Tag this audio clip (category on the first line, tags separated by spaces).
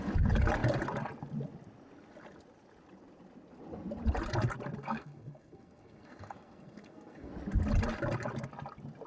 Soundscapes > Nature
ocean coast bubbly zoom trogir field-recording seaside croatia shore sea beach tidalwaves waves water rocks